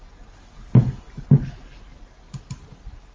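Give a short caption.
A handful of separate knocks and clicks over a faint low hiss.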